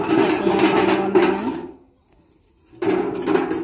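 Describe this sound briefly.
Homemade tin-can bird scarer clanking: metal spoons tied inside empty cans rattle against the tin as it is shaken, a dense continuous clatter.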